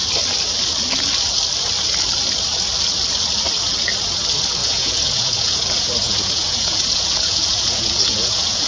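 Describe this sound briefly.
Small water cascade running steadily over rocks, a continuous trickling and splashing, with a few faint ticks now and then.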